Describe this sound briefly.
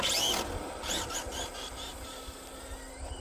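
Losi 22S no-prep RC drag truck launching at full throttle.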